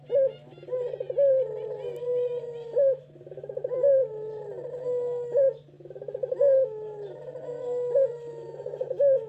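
Ringneck dove (puter pelung) cooing: about four repeated rolling coo phrases, each with a sharp loud note and a rapid trill. A steady low hum lies under it.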